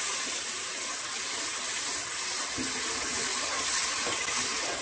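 Water sizzling and bubbling in hot ghee and roasted semolina in a karahi, a steady hiss as the mixture is stirred.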